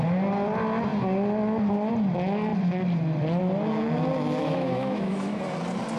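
Several autocross touring-car engines running hard on a dirt track, their pitch rising and falling over and over as the drivers work the throttle.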